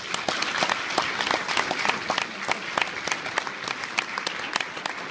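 A crowd applauding: many hands clapping at once, starting suddenly and dying down near the end.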